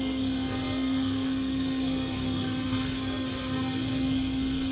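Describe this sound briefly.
A machine running steadily.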